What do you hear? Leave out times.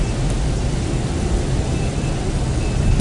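Low, steady rumble of a car's engine and cabin heard from inside the vehicle.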